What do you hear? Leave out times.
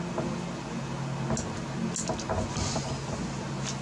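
Small, scattered metallic clicks and ticks from a tiny screw being fitted by hand onto a screwdriver tip that is not holding it magnetically, over a faint steady low hum.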